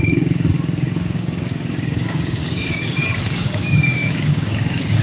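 Motor vehicle engine running with a steady low rumble, a few short high chirps over it.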